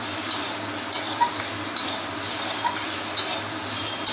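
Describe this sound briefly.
Mango pieces sizzling in hot mustard oil in a steel kadai, stirred with a steel spatula.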